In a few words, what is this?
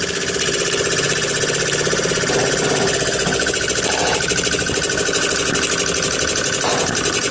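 steam engine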